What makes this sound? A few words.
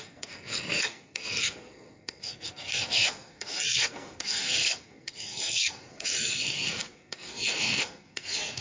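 file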